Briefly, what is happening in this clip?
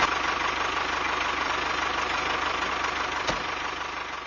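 Tractor engine running steadily at a low idle-like chug.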